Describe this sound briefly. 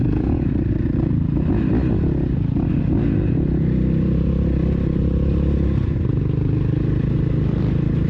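ATV engine running under load on a rocky trail, its pitch rising and falling as the throttle changes.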